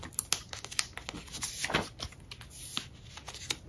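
Clear plastic binder sleeve rustling and crinkling as a photocard is slid into its pocket, with many small irregular clicks and a sharper tap near the end.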